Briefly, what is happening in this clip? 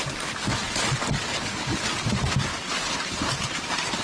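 Young pigs feeding on fresh green leaves.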